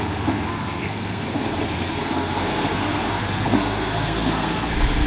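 Hino concrete mixer truck's diesel engine running steadily, with a louder low rumble near the end.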